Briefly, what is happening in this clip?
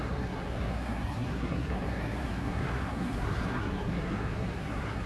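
Rushing, rumbling air noise on a freefalling skydiver's onboard camera.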